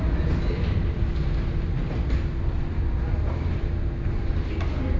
Museum of Contemporary Art, Taipei - Museum lobby
in the Museum lobby, Wood flooring, Sony PCM D50 + Soundman OKM II
Taipei City, Taiwan, 9 October, 11:53